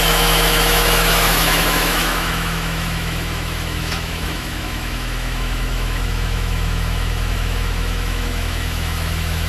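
Mini Cooper S R53's newly installed supercharged 1.6-litre four-cylinder engine idling steadily. It is louder and brighter for the first two seconds or so, then softer and even.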